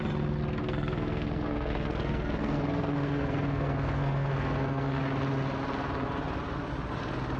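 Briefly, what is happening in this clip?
Police helicopter flying overhead.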